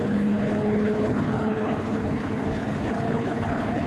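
Steady running noise of a suburban electric train heard from inside a carriage: the rumble of wheels on the rails with a low steady hum, and passengers' voices in the background.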